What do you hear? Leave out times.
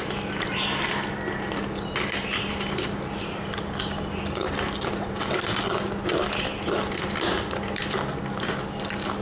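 Close-up crunching and chewing of fried papad (papadum) with rice, in clusters of sharp crisp crunches with softer wet chewing between, over a faint steady hum.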